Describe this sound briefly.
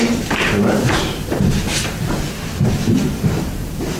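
A snooker shot.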